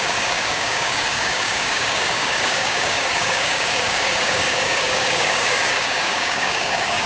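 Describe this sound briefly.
Horizontal band sawmill running and cutting through a log: a steady high hiss of the band blade in the wood over the machine's mechanical hum. The sound changes abruptly in level and tone a few times.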